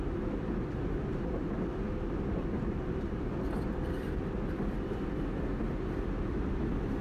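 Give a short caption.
Cabin running noise of a Tobu 30000 series electric train car (MoHa 33609) travelling at speed between stations: a steady, continuous rumble of wheels on rail and running gear.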